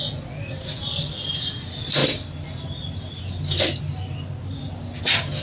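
A whiteboard marker writing: faint high squeaks, then a few short scratchy strokes spaced a second or more apart.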